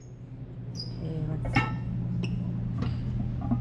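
Steady low hum of room ventilation with a few light clicks and knocks, the sharpest about two seconds in, and faint voices in the background.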